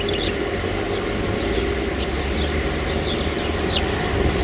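Small birds chirping with short high notes, a quick run of them at the start and then single chirps about once a second, over a steady low rumble.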